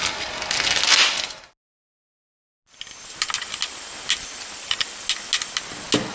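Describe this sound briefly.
Small, sharp metal clicks from circlip pliers working the retaining clip of the pressure-relief valve in an M20B25 oil pump housing, coming singly at uneven intervals.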